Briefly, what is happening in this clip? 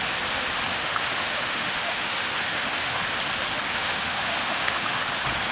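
Steady rushing of running water, an even hiss.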